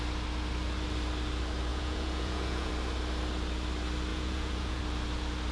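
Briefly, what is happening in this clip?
Piper PA-28 Archer's four-cylinder engine and propeller running steadily, heard as a constant drone inside the cabin.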